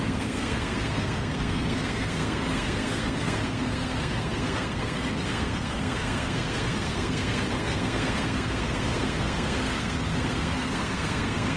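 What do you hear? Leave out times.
Freight train of hopper wagons rolling past, a steady rumble of steel wheels on rail with faint clicks over the rail joints.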